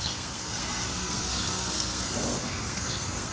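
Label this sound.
RC crawler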